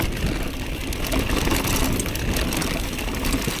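Mountain bike rolling at speed on a dirt singletrack: a steady rumble of tyres on the ground and wind on the camera's microphone, with many small rattles and clicks from the bike over the rough surface.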